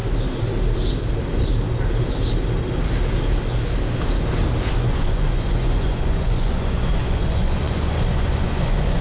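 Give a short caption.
Steady low rumble of wind and road noise on a bicycle-mounted GoPro's microphone as the bike rides along.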